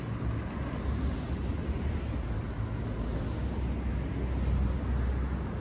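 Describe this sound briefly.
Street traffic noise.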